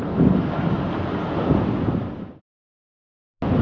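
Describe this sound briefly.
GMC pickup truck engine running as the truck is driven up a car-hauler trailer's ramp, its pitch rising and falling early on as it is revved.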